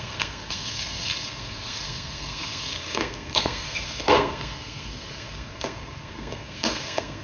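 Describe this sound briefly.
Plastic blind-bag packaging being handled: quiet crinkling rustles broken by a handful of sharp clicks.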